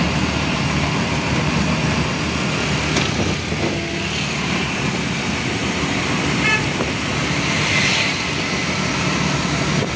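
Auto-rickshaw engine running steadily under way, heard from inside the open cabin with road and traffic noise around it. A brief horn sounds in the traffic about two-thirds of the way through.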